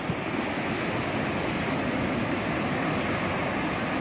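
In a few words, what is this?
ocean waves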